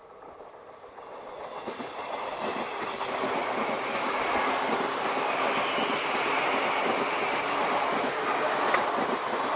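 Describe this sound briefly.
A JR 185 series electric multiple unit passing close by, its wheels clattering over the rail joints.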